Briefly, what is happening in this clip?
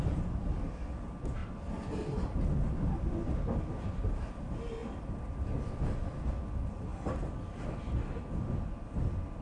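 SEPTA Regional Rail electric commuter train running underground, heard from inside the passenger car: a steady low rumble of wheels on track with a faint steady hum.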